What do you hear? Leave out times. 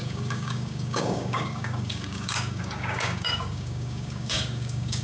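Eggs and bacon sizzling in a very hot wok, with a dozen or so sharp clicks and knocks against the pan as the eggs go in and are worked with a wooden spatula, over a steady low hum.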